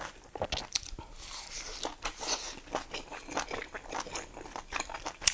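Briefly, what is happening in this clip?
Close-miked eating: biting into and chewing large pan-fried dumplings, with crunchy bites and many wet, irregular chewing clicks.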